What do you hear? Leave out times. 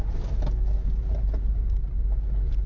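Car driving slowly on a rough gravel mountain track, heard from inside the cabin: a steady low rumble of engine and tyres, with scattered clicks and knocks from the loose stony surface.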